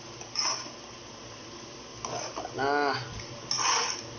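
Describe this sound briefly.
Metal spoon stirring mung beans in an aluminium pot: a few clinks and scrapes against the pot.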